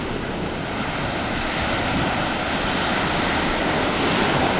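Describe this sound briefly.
Sea surf washing onto the shore, a continuous rush that swells and eases, with wind blowing on the microphone.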